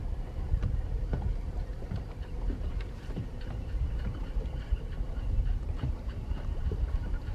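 Wind rumbling on the microphone aboard a small open boat, with water slapping against the hull and scattered light knocks.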